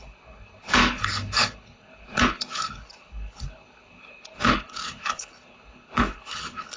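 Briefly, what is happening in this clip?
A kitchen knife slicing repeatedly through a thick orange slime shaped like a carrot.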